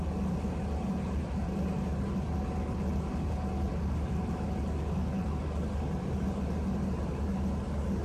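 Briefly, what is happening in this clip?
Orion VII transit bus's Detroit Diesel engine running steadily, heard from inside the passenger cabin: a constant low drone with a faint steady whine above it.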